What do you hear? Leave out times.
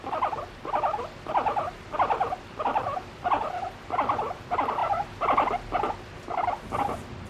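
Abyssinian guinea pig vocalizing while being stroked by her owner.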